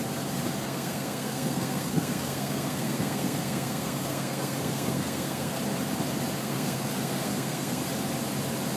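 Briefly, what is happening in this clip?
Towing boat's engine running steadily at speed, mixed with a constant rush of wake and wind noise.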